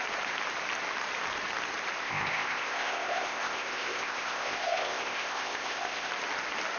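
Concert audience applauding enthusiastically, a steady dense clapping with no letup.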